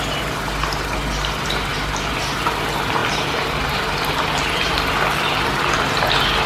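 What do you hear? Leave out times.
Flour-coated chicken wings deep-frying in hot oil: a dense sizzle and crackle that grows louder as more pieces go into the oil.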